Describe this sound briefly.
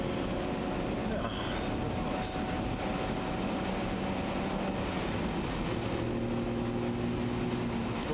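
Inside the cabin of a BMW 525i E34, its 2.5-litre M50B25TU straight-six running steadily under way, with road and tyre noise from a wet track.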